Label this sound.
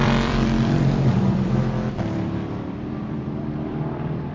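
race car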